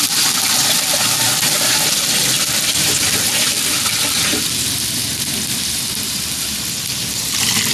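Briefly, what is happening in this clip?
Water poured into a hot wok of sautéed minced pork, hissing and sizzling in the pan as it comes up to a simmer.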